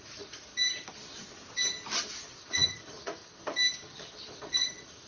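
Electric treadmill's console beeping: six short high beeps about a second apart, with a few knocks between them.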